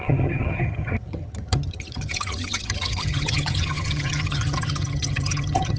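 A few loud low thuds and clicks, then, from about one and a half seconds in, cold water running steadily from a push-button water dispenser tap into a bowl of tsuyu dipping sauce, with a low steady hum underneath from about two and a half seconds in.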